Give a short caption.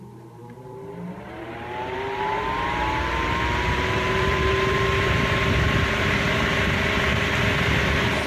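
Electric fan sounds.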